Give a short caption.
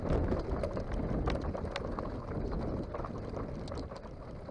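Mountain bike descending a rocky, gravelly trail at speed: wind buffeting the microphone over a steady rumble of tyres on loose stones, with frequent clicks and knocks as the bike rattles over the rocks.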